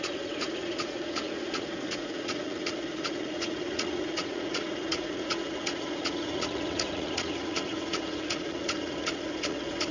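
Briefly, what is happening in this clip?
Travelling hose-reel irrigator watering.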